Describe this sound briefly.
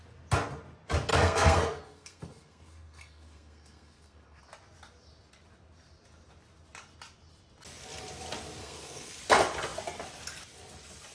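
Dishes and steel kitchenware clinking and clattering as they are washed and set one by one into a stainless-steel wire dish rack.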